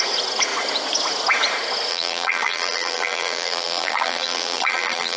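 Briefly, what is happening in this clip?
A chorus of frogs calling from a marshy waterhole.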